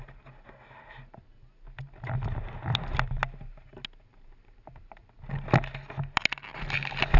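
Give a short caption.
Irregular rustling, scuffing and knocks of a helmet-mounted camera rubbing and bumping on the grass as the wearer rolls about, with low rumbling buffets on the microphone.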